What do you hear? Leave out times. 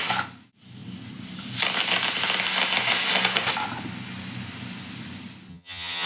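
Aluminium stovetop pressure cooker whistling: a loud steam hiss as the weight lifts and vents, spitting starchy froth from the cooking rice. Three bursts of hiss, each cut off abruptly. These are the whistles counted to tell when the rice is cooked.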